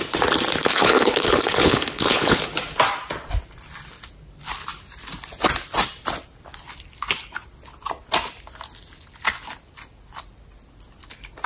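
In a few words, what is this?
plastic bag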